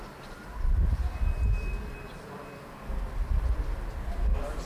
Trida miru, Pardubice, Česko - Trida miru
Recorded as part of the graduation work on sound perception.